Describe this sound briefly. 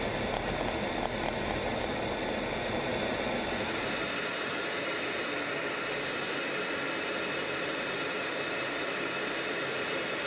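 Steady rushing roar of a jet fighter in flight heard from inside the cockpit, engine and airflow noise together. Its tone shifts abruptly a few times.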